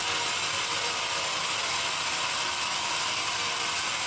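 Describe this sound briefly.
Log band sawmill running and cutting lengthwise through a young pine log, with a steady high hiss and rattle from the blade and carriage.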